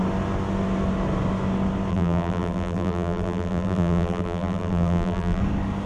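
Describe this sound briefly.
Motorboat running at speed: a steady engine hum under the rush of water and spray off the hull, with wind buffeting the microphone.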